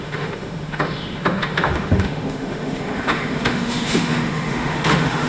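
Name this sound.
footsteps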